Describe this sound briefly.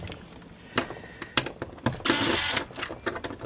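Cordless impact driver run in several short bursts.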